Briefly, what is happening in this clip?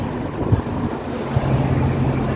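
Street traffic with wind buffeting the microphone while moving along a road.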